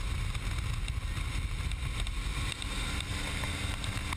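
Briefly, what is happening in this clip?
Steady drone of a light aircraft's engine and propeller with rushing wind, heard from inside the cabin of a climbing jump plane.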